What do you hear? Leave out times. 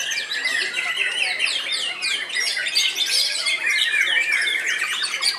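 White-rumped shamas singing, a dense, unbroken chorus of quick, overlapping whistles, trills and harsh squawky notes from several birds at once.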